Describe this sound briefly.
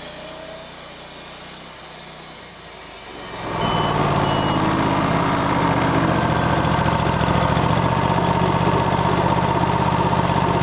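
Portable Wood-Mizer LT40 HD band sawmill running, its 29 hp Kohler EFI gas V-twin engine driving the band blade as the saw head cuts along a squared log.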